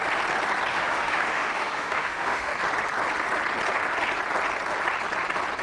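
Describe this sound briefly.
Members of parliament applauding at a steady level, approving a line in a speech.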